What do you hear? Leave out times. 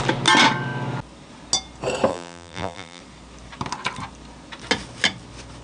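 Kitchen handling sounds: scattered clicks and clinks of a plastic food container, an enamel bowl and a metal spoon.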